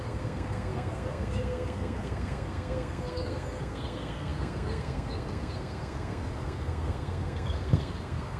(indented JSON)
{
  "title": "Parc des Arènes de Cimiez, Nice, France - Dog walkers and wood pigeons",
  "date": "2015-03-14 10:18:00",
  "description": "Dog walkers talking to their dogs, wood pigeons talking to each other, children kicking footballs in the distance.\nRecorded on Zoom H4n internal mics",
  "latitude": "43.72",
  "longitude": "7.28",
  "altitude": "111",
  "timezone": "Europe/Paris"
}